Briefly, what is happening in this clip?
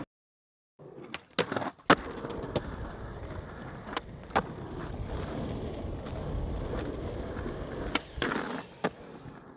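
Skateboard tricks.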